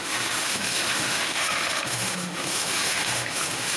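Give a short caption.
Crushed ice crunching and clinking in a stainless steel tray as hands dig through it.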